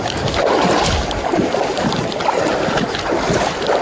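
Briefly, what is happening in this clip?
Shallow creek water running over stones, with irregular sloshing and rustling while a hooked trout is played in on a fly line.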